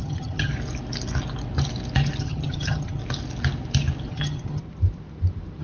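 Wooden chopsticks mixing sauce-coated instant black-bean noodles in a bowl: soft, irregular wet clicks and taps, a few a second, with a few low thumps near the end.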